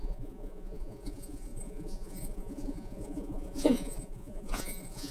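Hands working yarn close to the microphone: soft rustling and scratching of the knitted toy being handled. A short murmur from the knitter comes about three and a half seconds in, over a steady low hum.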